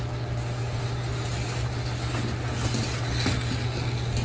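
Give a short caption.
1/24-scale slot-car dragster on a plastic slot track.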